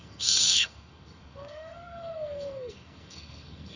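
Two cats in a territorial standoff: a short, sharp hiss about half a second in, then a long, drawn-out yowl that rises slightly and sinks again over about a second and a half.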